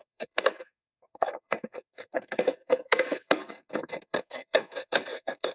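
Scissors snipping through a plastic PET bottle: a quick, irregular run of sharp clicks and crackles of the plastic, starting about one and a half seconds in and coming faster toward the end.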